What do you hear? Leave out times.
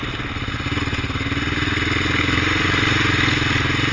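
Single-cylinder four-stroke ATV engine running as the quad rides a bumpy dirt trail.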